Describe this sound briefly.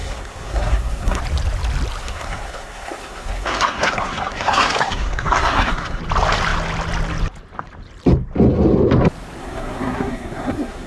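Sea kayak being paddled: the paddle blades splash in the water in irregular strokes, with wind rumbling on the microphone at times.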